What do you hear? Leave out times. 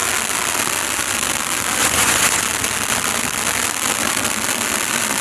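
Paparazzi novelty camera fountain firework burning.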